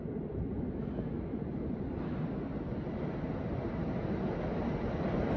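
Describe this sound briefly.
A 5-car R160B subway train with Siemens propulsion approaching and pulling into an underground station.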